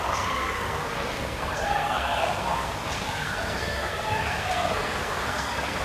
Soundscapes > Urban
Tirana Residential amb2
A quiet morning in a residential street in Tirana, Albania. Schoolyard nearby, a few birds, an air conditioner, some cars, people passing by. 2 x Micbooster EM272 mics in AB stereo (+/- 80cm)
schoolyard, Shqiptar, ambiance, ambience, city, air-conditioner, field-recording, albania, urban, tirana